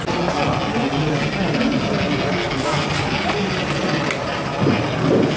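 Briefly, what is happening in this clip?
Background chatter of many voices in a busy exhibition hall.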